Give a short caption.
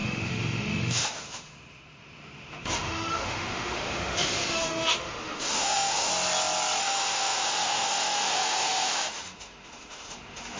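Handheld electric planer running, its motor whine wavering in pitch as it is pushed along a wooden plank, with several loud, hissing stretches of cutting as the blades shave the wood.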